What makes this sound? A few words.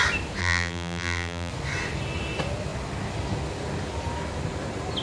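crow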